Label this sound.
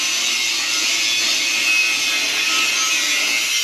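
grinder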